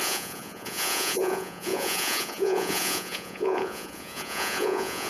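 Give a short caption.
Broom sweeping a floor.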